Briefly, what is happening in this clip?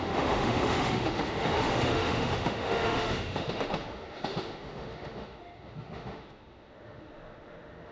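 Japanese level-crossing warning bell ringing.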